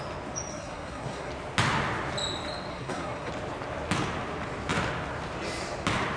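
Basketball bouncing on a hardwood gym floor, several sharp bounces about a second apart that echo around the hall, with short sneaker squeaks.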